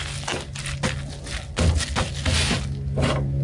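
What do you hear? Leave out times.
Crinkling and rustling of a reflective insulation pouch and tape being handled and pressed down, with irregular small clicks and taps.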